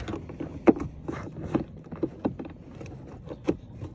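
Plastic wiring-harness connectors of an OBD diagnostic dongle being handled and pushed into a car's diagnostic connector: a scatter of small clicks and knocks, the sharpest about a second in.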